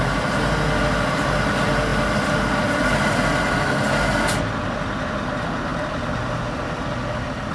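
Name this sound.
truck engine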